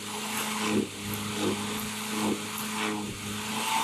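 Small current-limited arc on a 7,200-volt line buzzing in short broken spells, each starting with a crack, as it is drawn off the conductor with an insulated stick, over a steady electrical hum. The arc stays weak because the wind keeps blowing it out.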